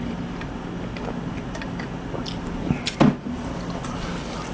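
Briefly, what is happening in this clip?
Close-miked eating of spicy mixed cold noodles: chewing and slurping noodles, with frequent small clicks of chopsticks and food.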